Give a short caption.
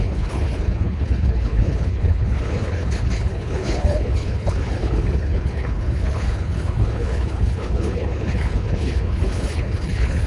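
Freight cars of a passing CSX manifest train rolling by on the rails: a steady low rumble with wheel clatter, slowly growing quieter.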